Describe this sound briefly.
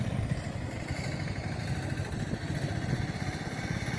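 Steady road traffic rumble.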